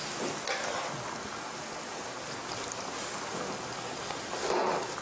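Beef chop steak in a wine sauce simmering and sizzling in a frying pan, a steady bubbling hiss, while a wooden spatula stirs it, with a few scrapes and knocks against the pan.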